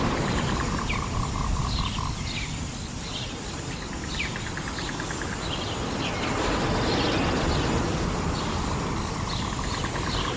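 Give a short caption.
Island nature soundscape.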